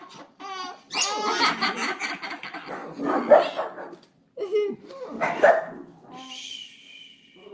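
A baby laughing hysterically in repeated bursts of belly laughter, with an adult laughing along. The laughter dies away about five and a half seconds in and gives way to a steady hiss near the end.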